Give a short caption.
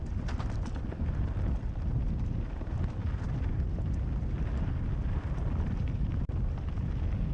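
Wind buffeting a helmet-mounted GoPro Hero 5 Session's microphone, mixed with knobbly tyres rumbling over a dirt trail, as a Kona Dawg Deluxe mountain bike descends at speed.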